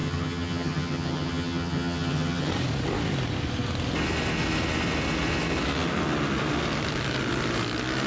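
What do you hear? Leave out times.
Yamaha YZ450F supermoto's single-cylinder four-stroke engine running at low revs, with other motorcycles around.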